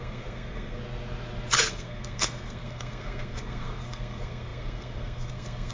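Masking tape and plastic sheeting being handled: a brief loud rasp about one and a half seconds in, a sharp snap just after, then light rustles and ticks near the end, over a steady low background hum.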